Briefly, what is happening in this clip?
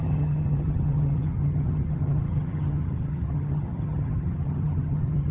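A large engine running steadily: a constant low drone with an even pitch that does not change.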